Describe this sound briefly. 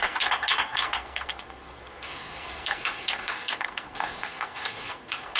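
Aerosol spray paint can being shaken, its mixing ball rattling in quick runs of clicks.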